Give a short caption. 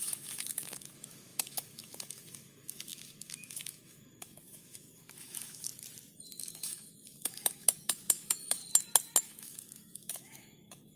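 Knife cutting into a montong durian's spiny husk: scattered cracks and crunching as the blade works into the shell.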